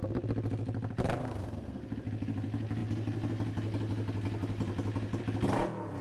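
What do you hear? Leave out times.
Kawasaki Ninja 400 parallel-twin engine running through an aftermarket SC Project slip-on muffler.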